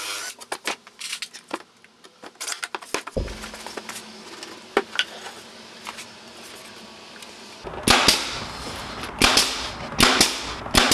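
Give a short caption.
Cordless drill running in three short bursts, drilling and countersinking screw holes in wood, with scattered knocks and clicks between them.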